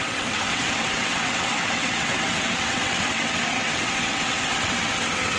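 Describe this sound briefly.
Steady drone of a parked Marcopolo coach idling at the bay, engine and air-conditioning running, with a faint even hum in it.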